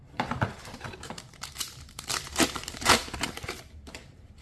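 Foil MetaZoo Native booster pack wrapper crinkling as it is handled and torn open. The crackly rustles start about half a second in and are loudest around two and a half seconds in.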